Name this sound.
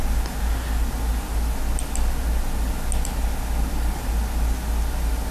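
computer mouse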